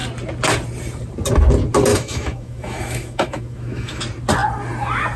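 Scattered knocks and clicks as fabric and a crochet bag are handled and pushed through the feet of a sewing machine that is not stitching, about five over several seconds, over a faint low hum.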